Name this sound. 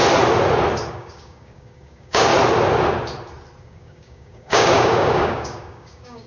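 gunshot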